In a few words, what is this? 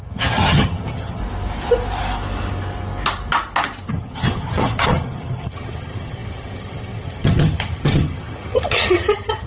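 vacuum cleaner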